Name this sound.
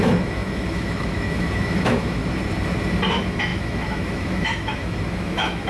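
kitchen knife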